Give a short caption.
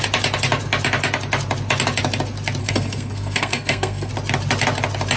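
Metal spatulas scraping and tapping on a stainless steel ice-roll cold plate as marshmallow ice cream is worked and chopped.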